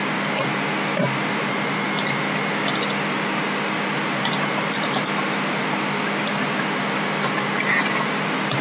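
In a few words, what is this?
keyboard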